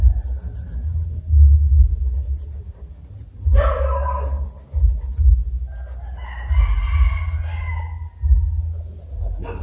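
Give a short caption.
An animal calling again and again.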